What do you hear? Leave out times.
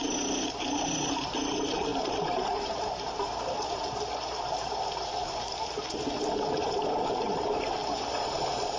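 Underwater water noise on a scuba dive: a continuous rushing gurgle of water and regulator bubbles around the camera, swelling and easing.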